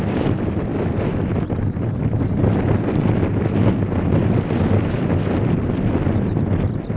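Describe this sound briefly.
Wind buffeting the camera microphone: a loud, gusting low rumble that swells and dips throughout.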